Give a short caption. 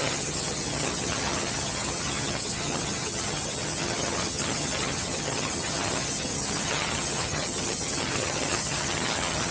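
Plasma cutter with a built-in air compressor (Taiwan Power CUT40B) cutting slowly through thick steel plate: a loud, steady hiss of the arc and air jet, with a strong high edge.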